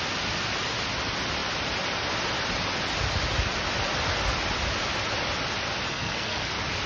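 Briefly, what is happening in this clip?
Heavy rain pouring down steadily on a lawn and a wet road: a dense, even hiss.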